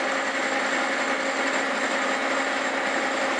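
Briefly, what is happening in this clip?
Cincinnati horizontal milling machine running loud and steady, its form cutter cutting splines into a 4340 steel axle shaft: a constant machine hum with the steady sound of the cut.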